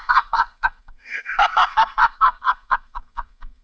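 A person laughing heartily in quick, evenly spaced ha-ha pulses, about five a second, with a short break about a second in before the laughter picks up again.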